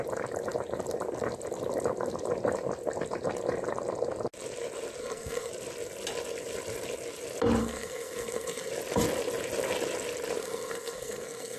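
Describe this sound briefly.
Lamb cooking in an aluminium pot with a steady sizzle, and a wooden spoon stirring and knocking against the pot.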